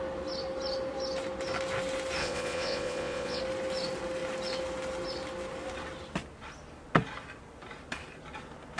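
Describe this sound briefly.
Electric arc welding on a steel pipe post.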